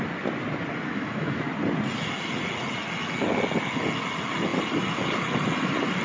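Steady rush of wind over the microphone with tyre and road noise from a bicycle ridden fast; a higher hiss joins about one and a half seconds in.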